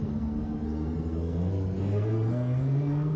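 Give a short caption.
A car engine accelerating past.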